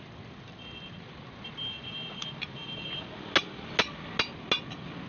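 Four sharp metal-on-metal taps on a forged axe head lying on a steel block anvil, about two or three a second, starting past halfway. Before them a steady low rumble with a faint high beeping in three short runs.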